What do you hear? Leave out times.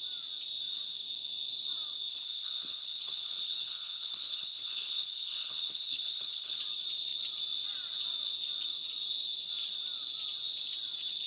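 Hundreds of Japanese fūrin wind chimes tinkling irregularly in the breeze over a loud, steady drone of summer cicadas.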